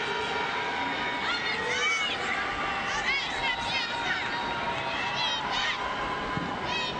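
Stadium crowd at a soccer match: a steady murmur with many high-pitched shouts and calls rising over it.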